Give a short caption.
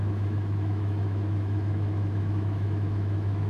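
Steady low hum with a faint, even hiss.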